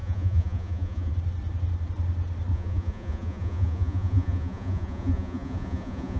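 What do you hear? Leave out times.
Diesel locomotives rumbling heavily as a train passes.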